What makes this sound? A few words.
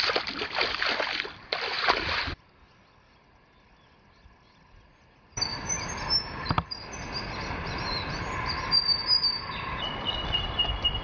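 river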